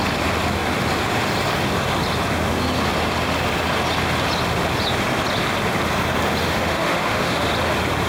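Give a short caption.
Sea water lapping and washing close to the microphone, a steady rushing noise with wind on the microphone and many small splashes.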